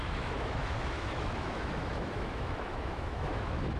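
Sea surf washing over shore rocks, a steady rushing, with wind buffeting the microphone in a low rumble.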